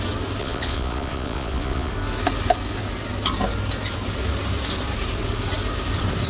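Chopped onions sizzling and frying in a large metal kadhai while a metal spatula stirs and scrapes through them. There are a few sharp clinks of metal on the pan around two and a half and three and a half seconds in, over a steady low rumble.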